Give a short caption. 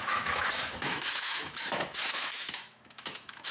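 AK-47 being taken apart by hand: a quick, irregular run of metal clicks, clacks and rattles as its parts are worked loose and set down on the workbench.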